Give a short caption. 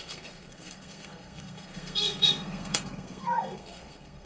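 A plastic bag crinkling and popcorn being poured by hand into steel plates.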